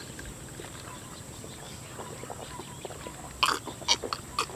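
Two people drinking from glasses, with quiet gulping and swallowing and a few sharper gulps and mouth clicks about three and a half seconds in.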